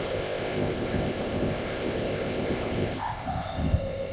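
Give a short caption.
Radio-controlled model jet's engine running with a high whine that rises and falls with the throttle as it taxis.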